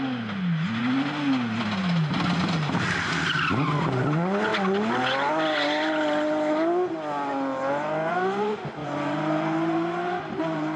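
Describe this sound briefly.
BMW 3 Series coupe rally car at full stage pace: the engine pitch drops and rises several times as it brakes and downshifts into a corner.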